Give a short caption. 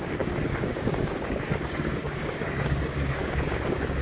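Outboard motor of an inflatable boat running steadily under way, a low hum under the rush of water against the hull and wind on the microphone.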